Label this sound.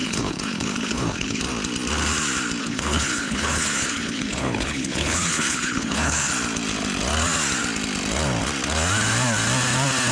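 chainsaw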